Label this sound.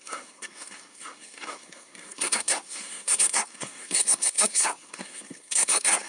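punches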